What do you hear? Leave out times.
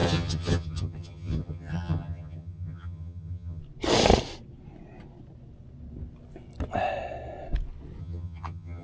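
Handling noises on a fishing boat as a crappie is unhooked and the angler moves about the deck: irregular knocks, clicks and rattles in two runs.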